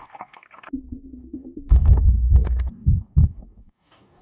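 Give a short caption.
Muffled underwater sound picked up through a diving camera's housing: gurgling and bubbling.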